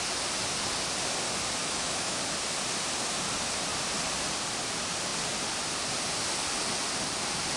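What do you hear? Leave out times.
A waterfall's steady, loud rush of water cascading down a rock face into a plunge pool.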